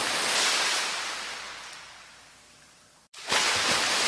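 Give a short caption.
Recorded ocean surf.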